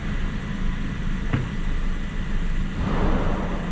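Steady low rumble of a motor vehicle running, with a single sharp click about one and a half seconds in and a short hiss near the end.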